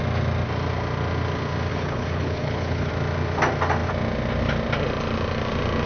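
Steady low hum of commercial kitchen equipment running, with a brief cluster of clatters about three and a half seconds in and a lighter one about a second later.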